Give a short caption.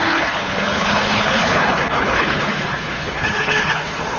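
A convoy of tow trucks driving past one after another, engine and tyre noise swelling and fading as each vehicle goes by. Horns toot among them.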